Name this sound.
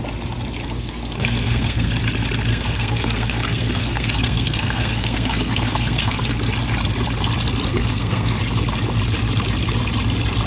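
pond water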